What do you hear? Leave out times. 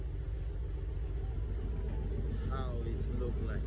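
Motor yacht's engine running steadily in a low drone while underway, with water and wind noise. A few brief voices come through in the background.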